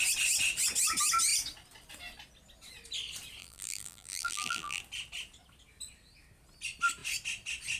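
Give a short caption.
Several young Javan mynas begging to be fed.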